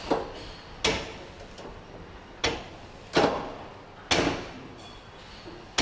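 Leg extension machine's weights clanking as one-leg extension reps are done: six sharp metal clanks at uneven intervals.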